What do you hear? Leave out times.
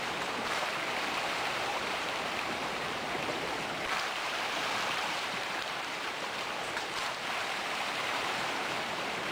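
A shoal of rainbow trout thrashing at the water surface in a feeding frenzy: a dense, continuous hiss of splashing like heavy rain.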